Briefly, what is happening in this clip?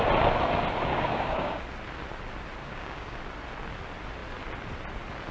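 Lionel toy train running on the track.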